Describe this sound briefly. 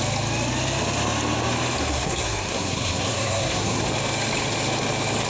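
Engine of a small open-frame vehicle running as it is driven, growing louder as it approaches.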